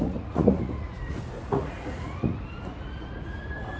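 A faint siren gliding slowly up in pitch from about a second in, then starting to fall again near the end. Over it, a few soft thumps and rustles in the first two and a half seconds as a body in a gi rolls and sits up on the mats.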